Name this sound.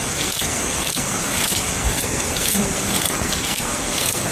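knife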